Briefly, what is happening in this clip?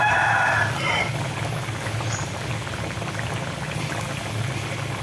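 Buffalo meat in coconut milk simmering in a wok over a wood fire, with scattered small pops and ticks.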